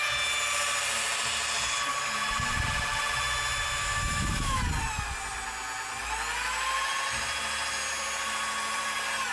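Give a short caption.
Electric drill with a mixing rod stirring a bucket of thick homemade dishwashing liquid soap.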